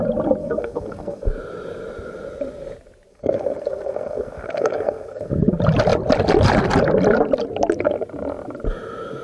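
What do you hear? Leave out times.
A scuba diver breathing through a regulator underwater.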